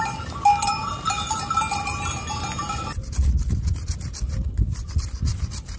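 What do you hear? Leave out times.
Bells on a herd of goats clanking unevenly as the animals move over rocks, with hooves clicking on stone.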